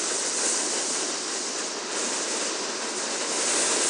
Sound effects > Natural elements and explosions
gusts on plastic net 2
Gusts on plastic net. A plastic net is set in a appropriated place under a stong wind during low tide.
wind, weather, storm, net, Villard, plastic, effect, windy, gust, field-recording, gusts, gale, natural